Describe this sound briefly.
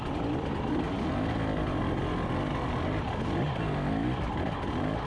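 Two-stroke engine of a Husqvarna TE 300i enduro bike revving up and down as it picks through a rocky climb.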